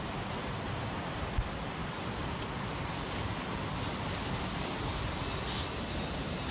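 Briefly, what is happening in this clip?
Rainforest ambience: a steady rushing of a nearby stream.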